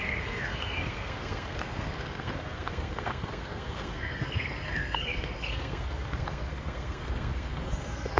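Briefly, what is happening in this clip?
Woodland birds giving short chirps scattered through.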